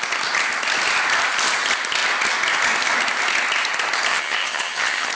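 Small audience applauding steadily at the close of a talk, a dense patter of many hands clapping.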